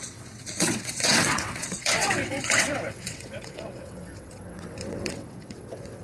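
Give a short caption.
Rattan swords hitting shields and armour in SCA heavy-weapons sparring: sharp cracks and clacks in short flurries of a few blows each.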